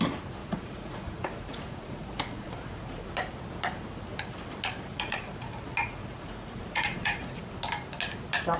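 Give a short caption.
Light, irregular taps and clicks of a wooden spoon knocking against a glass jar and a metal pot as ground meat is scraped out of the jar.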